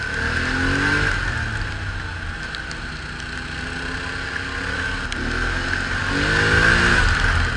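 ATV engine running under way, its pitch rising as it speeds up about half a second in and again around six seconds in, over a steady low rumble and a steady high whine.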